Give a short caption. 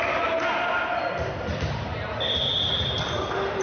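Indoor volleyball play echoing in a gymnasium: players' and spectators' voices calling and shouting, with repeated ball hits and bounces on the hard floor.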